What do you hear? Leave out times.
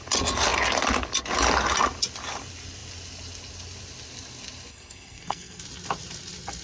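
Food sizzling as it fries in a skillet on a gas stove.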